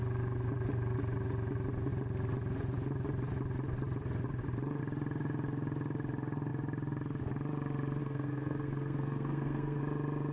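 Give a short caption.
Motorcycle engine running steadily while riding along a road, heard from on the bike.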